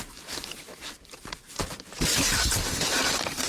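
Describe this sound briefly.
Paper and envelopes rustling and crinkling as hands dig through a cardboard box of old cards and letters.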